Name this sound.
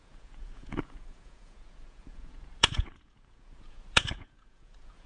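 shotgun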